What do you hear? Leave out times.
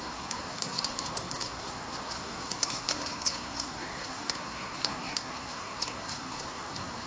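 Young European hedgehogs crunching and chewing dry food pellets: an irregular scatter of sharp little clicks and smacks.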